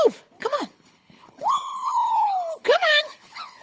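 Labrador retriever puppy whimpering and yelping: two short high cries, then a long high whine that slowly falls in pitch, then another short cry.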